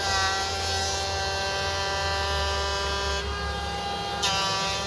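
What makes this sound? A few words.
power tool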